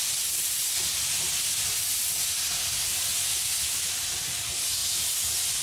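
Steam locomotive C58 363 venting steam from its cylinder drain cocks while moving off slowly: a loud, steady hiss that starts abruptly.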